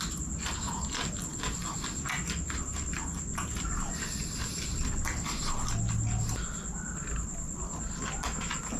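Close-miked eating: chewing a handful of fried rice, with wet mouth clicks and smacks scattered irregularly throughout, and a short low hum about five and a half seconds in.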